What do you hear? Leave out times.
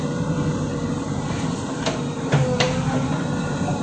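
JCB backhoe loader's diesel engine running steadily under hydraulic load, its pitch wavering slightly as the backhoe arm works, with four sharp knocks as the bucket digs into the earth bank.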